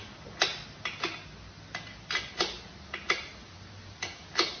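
A wrench turning a dirt bike's chain adjuster bolt to tighten the chain, giving about a dozen sharp metallic clicks at uneven intervals.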